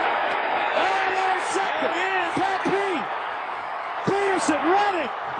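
A stadium crowd's steady roar under a television play-by-play commentator's raised, excited voice as a pass is intercepted and returned.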